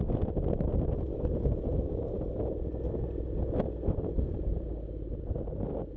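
Strong wind buffeting the microphone over the low rumble of a Honda NC700's parallel-twin engine and tyres on a gravel track, with occasional sharp clicks of loose stones, one about three and a half seconds in.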